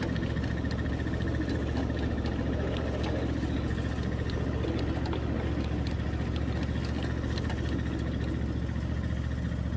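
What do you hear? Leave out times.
Ride-on 7.5-inch gauge diesel-outline locomotive's engine running steadily.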